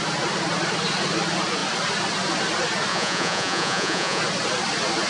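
Steady, even background hiss with no distinct sounds standing out.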